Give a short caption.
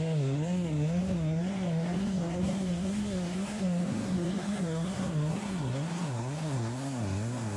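Hot farm pulling tractor's turbocharged diesel engine held at high revs under full load while dragging the weight-transfer sled.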